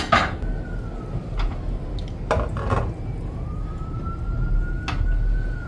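Metal stew pot and its lid knocking and clattering against a gas stove as it is handled, sharpest right at the start with a few lighter knocks later. A faint siren wails slowly up and down behind it.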